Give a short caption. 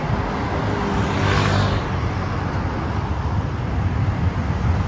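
Road traffic.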